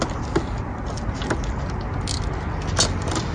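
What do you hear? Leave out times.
Gloved hands working the idle air control valve loose from under the throttle body in an engine bay: many small scattered clicks, taps and rustles of plastic and metal parts.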